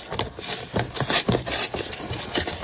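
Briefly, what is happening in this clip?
A cardboard trading-card collection box being opened by hand: irregular scrapes, taps and clicks as the lid flap is worked loose.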